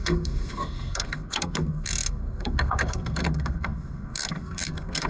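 Irregular light clicks, taps and brief rustles of hands working an ignition coil wrapped in a piece of rubber into its mount on an engine, with small metal parts clinking.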